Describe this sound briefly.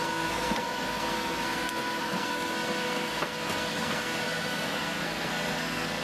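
Engine running steadily at an even pitch, with a couple of faint clicks.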